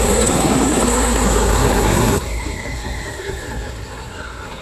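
Washing machine's universal motor spinning the drum, a steady loud hum with a high whine. About two and a half seconds in the drive cuts out and the drum coasts down, the whine falling slowly in pitch as it fades.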